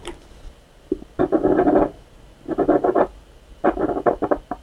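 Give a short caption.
Tip of a Sakura Pigma Graphic 1 pen scratching across watercolor paper in several short, quick strokes, drawing Totoro's whiskers.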